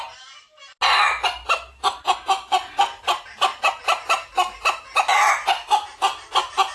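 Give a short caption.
Red junglefowl cock calling to a hen.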